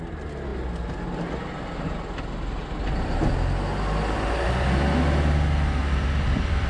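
New Way Mamba refuse truck's diesel engine running as the truck drives, its pitch rising about five seconds in as it picks up speed, with a few knocks and rattles from the body.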